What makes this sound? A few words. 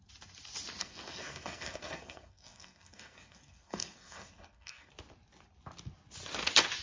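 paper pages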